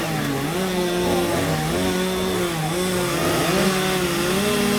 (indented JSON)
{
  "title": "Stadtpark, Vienna, Austria - Chainsaw Competition, Vienna",
  "date": "2006-09-10 11:50:00",
  "description": "Chainsawing competition in Vienna.\nSoundman OKMII binaural microphones with Edirol R09",
  "latitude": "48.21",
  "longitude": "16.38",
  "altitude": "171",
  "timezone": "Europe/Vienna"
}